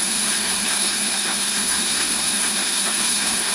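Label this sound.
lathe motor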